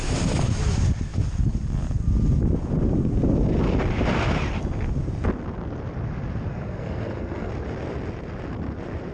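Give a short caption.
Wind rushing over a paraglider pilot's camera microphone in flight.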